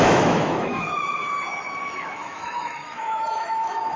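A wrestler slammed onto the wrestling ring's canvas-covered mat: one heavy, loud thud with the ring boards rattling and ringing on for about a second. Voices from the crowd shouting follow.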